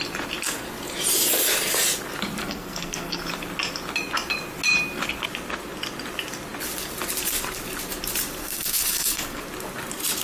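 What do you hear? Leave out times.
Close-miked chewing and wet mouth sounds of a person eating marinated raw shrimp (saeujang) with rice, with a few sharp clicks of a spoon against the bowl.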